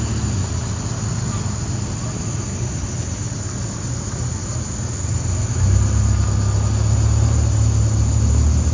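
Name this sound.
rumble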